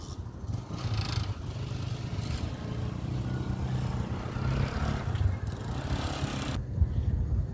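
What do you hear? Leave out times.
A motor vehicle passing close by on the road.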